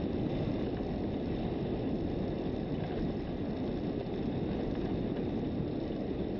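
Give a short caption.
Steady rush of wind buffeting a helmet-mounted camera's microphone, mixed with the hiss of sliding over packed snow on a downhill run.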